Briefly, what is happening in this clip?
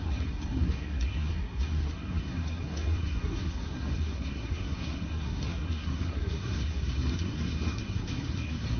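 CSX freight cars rolling slowly past close by: a steady low rumble of steel wheels on the rails.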